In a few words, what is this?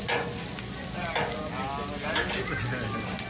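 spatula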